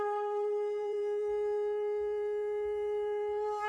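Conch shell (shankh) blown in one long, loud, steady note that breaks off near the end.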